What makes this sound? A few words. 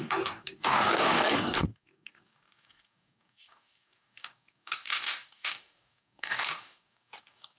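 pistol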